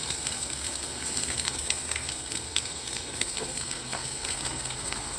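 Snakehead fish steaks sizzling in hot cooking oil in a nonstick frying pan, a steady crackle with many small pops.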